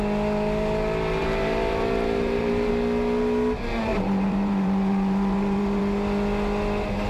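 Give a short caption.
Toyota MR2 race car's engine heard from inside the cabin, pulling hard through the gears. Its pitch climbs and drops sharply at each upshift.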